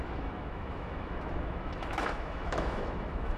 Binckhorst, Laak, The Netherlands - skater kid
skateboarder recorded with sennheiser ME-66 and computer